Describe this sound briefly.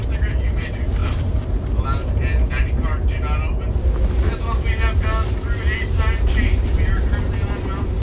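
A conductor's announcement over a passenger train's public-address system, talking about the coming Gallup stop and the time, over the steady low rumble of the moving train.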